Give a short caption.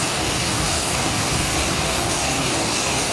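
Steady rush of water from a cascading mountain stream, an even noise with no breaks.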